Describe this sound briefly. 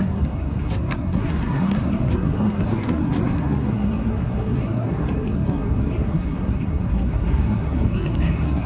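Truck engine running, heard from inside the cab while driving.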